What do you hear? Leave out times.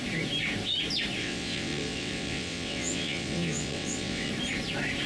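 Small birds chirping and twittering, many short high calls scattered throughout over a faint steady hum.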